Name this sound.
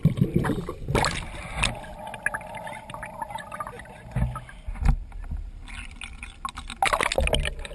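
water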